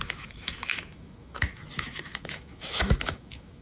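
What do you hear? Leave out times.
Hands handling a smartphone and its clear flexible plastic case as the case is pulled off. There are scattered sharp clicks and taps.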